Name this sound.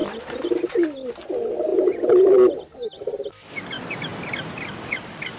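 pigeon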